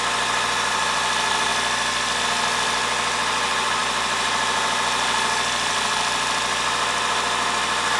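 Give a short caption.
Sorby ProEdge belt sharpener running, its abrasive belt grinding the bevel of a steel spindle roughing gouge rolled against it in the jig: a steady motor hum under a loud grinding hiss.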